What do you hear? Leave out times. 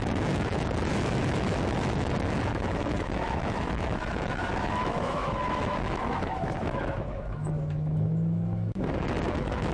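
1992 Eunos Roadster's B6ZE 1.6-litre four-cylinder engine revving hard while drifting, with tyres skidding, heard from inside the open-windowed cabin.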